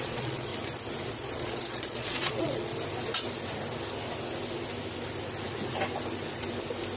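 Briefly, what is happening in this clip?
A bird cooing low and steadily, with a few sharp clicks of a knife cutting papaya on a plate.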